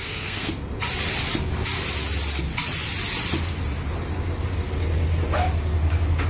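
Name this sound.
sprayer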